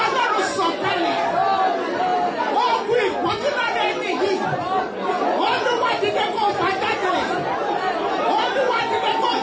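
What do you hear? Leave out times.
Many people praying aloud at once: a steady babble of overlapping voices in a reverberant hall, with women praying into microphones amplified above the rest.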